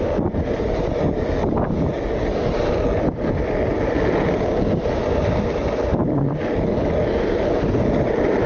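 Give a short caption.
Skateboard wheels rolling steadily over smooth asphalt, a continuous low rumble with occasional light knocks, mixed with wind buffeting the microphone.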